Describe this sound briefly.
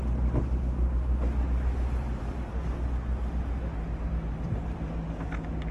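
A boat engine running steadily with a low rumble, with wind on the microphone and a few light knocks.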